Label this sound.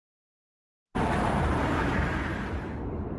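traffic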